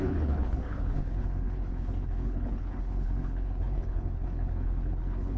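Suzuki GSX-S750's inline-four engine running at low revs as the motorcycle rolls slowly along a road, under a heavy low rumble of wind noise on the microphone.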